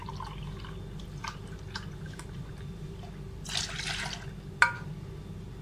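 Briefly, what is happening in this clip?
Milk poured from a carton into a glass, with small clinks and taps of the glass and steel pot over a steady low hum.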